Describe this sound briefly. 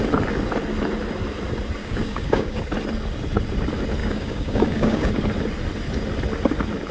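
Mountain bike ridden over rough dirt and rock singletrack.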